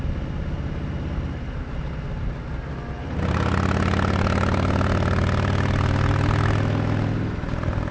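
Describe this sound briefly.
2020 Harley-Davidson Sport Glide's Milwaukee-Eight 107 V-twin running through a Jekill & Hyde exhaust on the move. It cruises steadily.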